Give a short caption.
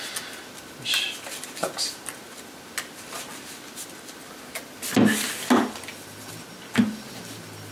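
Sleeved card decks handled on a wooden table, with faint clicks and rubbing throughout.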